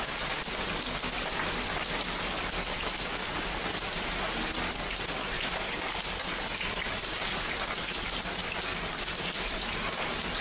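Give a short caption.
Steady rain, a constant even hiss dotted with many small, sharp drop hits.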